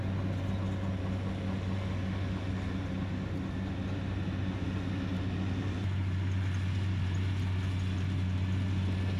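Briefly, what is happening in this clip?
Tractor's diesel engine running with a steady low drone as it pulls a Vermeer round baler through windrowed hay.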